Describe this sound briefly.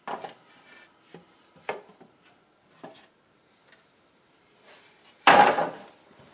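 Workshop handling noise: small metal router fittings clinking and rattling as they are rummaged through in a wooden drawer, among scattered knocks and clunks.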